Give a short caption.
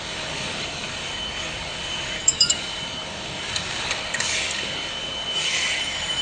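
Metal clinks of a wrench and axle hardware as the front hub-motor wheel of an electric scooter is worked loose.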